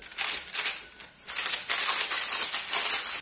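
Baking paper crackling and rustling under a hand pressing bread dough flat, in irregular crackly rustles that start about half a second in.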